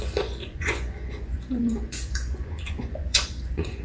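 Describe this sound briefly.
Close-up chewing and wet mouth sounds of a person eating seafood boil from her fingers, with scattered smacks and lip clicks.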